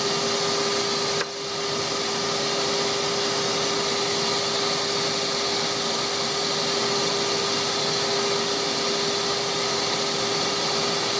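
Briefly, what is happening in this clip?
Workshop machinery running steadily: an even whir and hiss over a constant hum.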